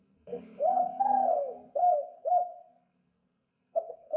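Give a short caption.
Spotted dove cooing.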